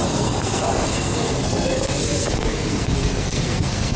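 Steady low rumble of gym room noise and microphone handling, with a couple of sharp knocks in the second half as the camera is moved.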